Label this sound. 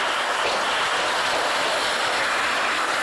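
steam locomotive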